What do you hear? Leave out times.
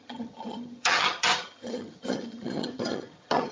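A two-part steel ingot mold and its C-clamps clanking and knocking as the clamps come off and the mold is pulled apart and set down on a firebrick after a pour. Several sharp metal clinks with rattling and scraping between them.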